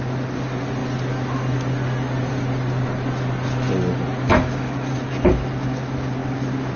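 A steady low mechanical hum, with two sharp knocks about a second apart just past the middle.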